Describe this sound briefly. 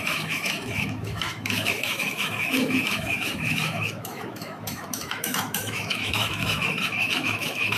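Metal spoon stirring detergent powder and water in a bowl, making a slime activator: rapid scraping of the spoon against the bowl, with a few short pauses.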